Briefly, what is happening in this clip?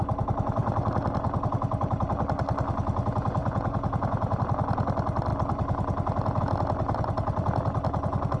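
Engine of a motorized outrigger fishing boat running with a rapid, even beat.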